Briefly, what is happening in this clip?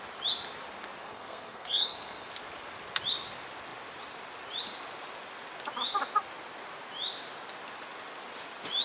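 Hens pecking food off a wooden tray: sharp scattered taps.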